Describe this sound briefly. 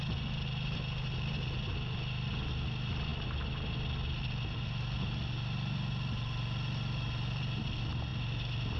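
Motorcycle engine running steadily under way on a gravel road, a constant low drone with road noise and no change in speed.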